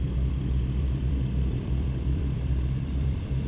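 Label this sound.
gyrocopter engine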